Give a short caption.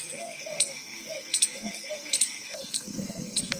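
Steady, high-pitched buzzing of insects.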